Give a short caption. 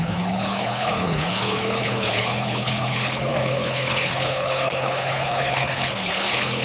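Formula Offroad buggy's engine revving hard on a steep dirt hill climb, the revs rising and falling again and again as the throttle is worked and the tyres scrabble for grip.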